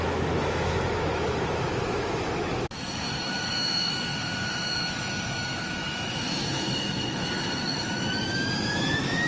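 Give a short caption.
Jet engines roaring.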